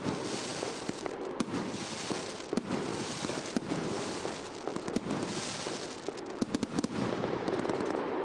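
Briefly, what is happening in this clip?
Primed Pyrotechnics 'Bankroll' firework going off. A few scattered pops come first.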